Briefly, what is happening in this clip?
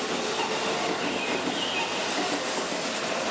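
Keihan 9000 series VVVF-inverter electric train moving along the platform: a loud, steady rumble and clatter of steel wheels on rail, with faint high tones over it.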